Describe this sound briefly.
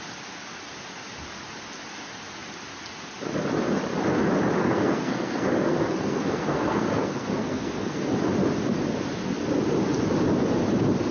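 Thunderstorm: steady rain hiss.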